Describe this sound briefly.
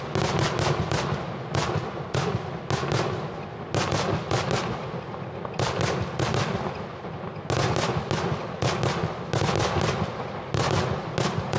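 Maltese kaxxa tal-ħruġ aerial fireworks barrage.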